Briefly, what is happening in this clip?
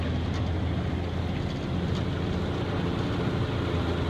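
Outboard motor of an aluminum jon boat running steadily at cruising speed.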